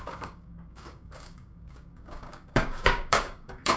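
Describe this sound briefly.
A metal Upper Deck hockey card tin and its foil-wrapped packs being handled on a glass counter.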